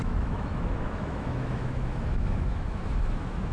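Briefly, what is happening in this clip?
Steady traffic and road noise with a heavy low rumble, heard from a bicycle riding along a city avenue, with cars passing.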